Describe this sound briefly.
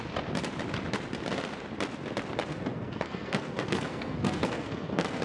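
Aerial fireworks display.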